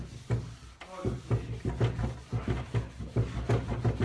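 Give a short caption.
Hand rubbing wax into a wooden pine tabletop with back-and-forth strokes, in spells with short pauses.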